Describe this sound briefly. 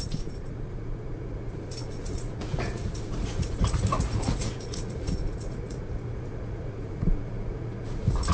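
A worked-up pet dog whimpering and moving about.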